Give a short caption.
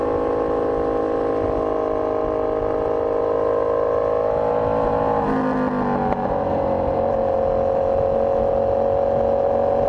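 Motorcycle engine running hard at speed, its note rising and falling through corners.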